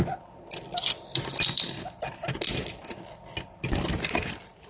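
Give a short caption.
Guinea pigs rummaging among glass marbles and small toys: irregular rustling with light clicks and clinks.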